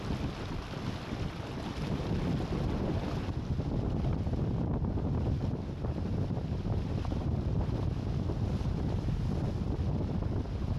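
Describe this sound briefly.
Wind buffeting the microphone over the rush and splash of water along the hulls of a Hobie Tandem Island sailing trimaran moving at speed, with spray thrown up. The sound is loud and gusty throughout.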